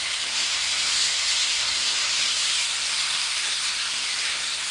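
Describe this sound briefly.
Class 52 steam locomotive hissing steadily as steam blows from its open cylinder drain cocks, clearing condensed water while it moves slowly.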